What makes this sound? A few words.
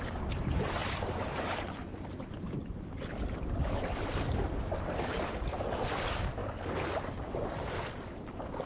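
wading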